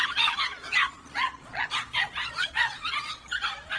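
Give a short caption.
Several puppies yipping and barking over one another, high-pitched and almost without a break.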